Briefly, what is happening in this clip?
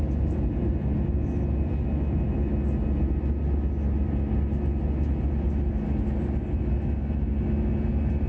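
Cabin noise of an Airbus A320 climbing after takeoff, heard from a window seat beside the engine: a loud, steady engine drone over a low rumble with a held hum.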